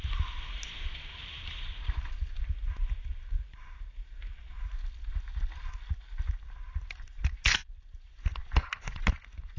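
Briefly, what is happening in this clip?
Mountain bike ridden fast down a dirt trail: tyres rolling and crunching over the dirt, and the bike clattering and clacking over bumps.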